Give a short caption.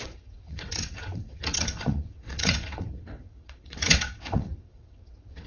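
Ratchet of a click-type torque wrench clicking in short bursts as it is swung back and forth, tightening an outdrive mounting nut.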